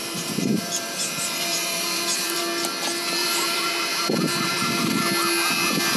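A steady hum with a few faint knocks: one about a second in and two more near the end.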